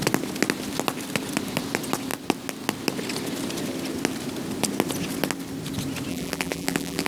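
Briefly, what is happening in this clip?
Punches landing on handheld boxing focus mitts: sharp slapping smacks, irregularly spaced and often in quick combinations of two to four.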